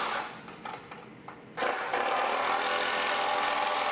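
Cordless drill driving a bolt through a cedar log leg and top rail: a brief spin at the start, then a steady run of about three seconds beginning near the halfway point.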